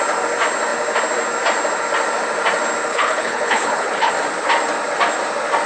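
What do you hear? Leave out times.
Steady hiss of ship's engine-room machinery.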